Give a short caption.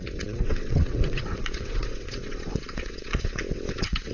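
Underwater sound of moving water: gurgling and sloshing over a low rumble.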